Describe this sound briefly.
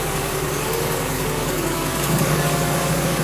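Freshly rebuilt Toyota Corolla 16-valve four-cylinder engine running steadily.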